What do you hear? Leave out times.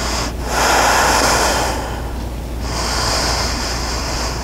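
A person's slow, audible breathing.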